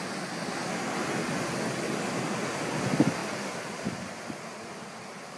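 Ocean surf breaking on a beach as a steady wash of noise, with wind on the microphone. A few short low thumps of wind buffeting come about three seconds in, the first the loudest.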